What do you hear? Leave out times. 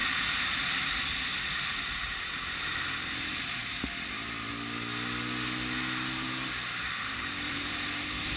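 Honda CB 250 RS single-cylinder four-stroke motorcycle engine pulling under throttle, its pitch rising and dropping back several times as the rider works through the bends.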